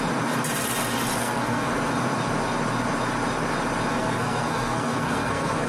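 Metal lathe running with its four-jaw chuck spinning, a steady motor and gear hum. A short hiss about half a second in.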